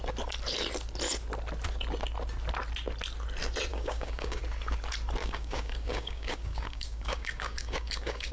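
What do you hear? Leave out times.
Close-miked eating: biting and chewing braised pork belly, a dense run of small sharp clicks and crunches with a few longer bites, over a steady low hum.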